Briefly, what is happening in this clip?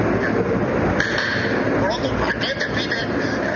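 Indistinct voices from a council chamber over a steady low rumble and hiss, as picked up by a recording made off a screen.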